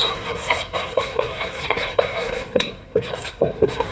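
Whiteboard marker squeaking and scratching across a whiteboard in short, irregular strokes as words are handwritten.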